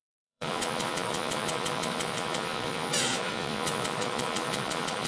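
Omtech 30 W fibre laser engraving tick marks into a steel dial turned on its rotary axis: a steady hum with quick regular ticking, about six a second, starting about half a second in. A brief louder whir about three seconds in.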